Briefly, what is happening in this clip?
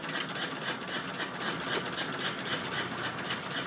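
A desi chura (flattened rice) machine running steadily with a loud, fast, even mechanical pulse.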